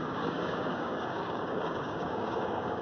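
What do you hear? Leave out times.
Automatic tunnel car wash spraying water over the car, a steady, even rushing and drumming heard from inside the cabin.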